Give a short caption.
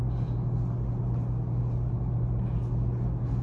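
Steady low hum of room noise, with a few faint short ticks.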